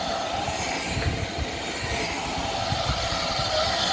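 Steam locomotive 2999 Lady of Legend, a Great Western 'Saint' class 4-6-0, close by with steam up: a steady hiss over an uneven low rumble, with no distinct exhaust beats.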